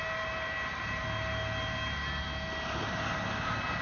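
Aircraft turbine running steadily: a low rumble under several steady high whining tones.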